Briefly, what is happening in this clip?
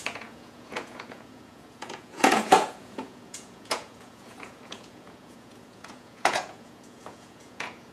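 Lid of an electric pressure cooker clacking and clicking against the pot as it is handled and set in place, a series of short sharp knocks.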